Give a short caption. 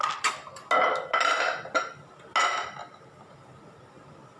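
Kitchenware and glass containers clinking and clattering as they are moved about on a counter or shelf.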